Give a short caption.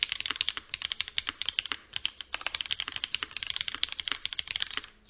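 Continuous fast typing on a Cloudline mechanical keyboard with lubed, filmed Cherry MX Black linear switches, an aluminium plate in an O-ring mount, and GMK ABS keycaps: a dense stream of keystrokes with a couple of short pauses.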